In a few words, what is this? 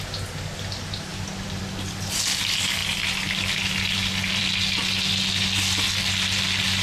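frying food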